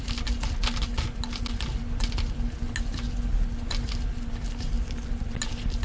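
Wooden chopsticks tossing and mixing sauce-coated somen and glass noodles with vegetables in a glass bowl. The mixing is wet and sticky, with frequent light clicks of the sticks against the bowl, a few sharper ones near the middle and end.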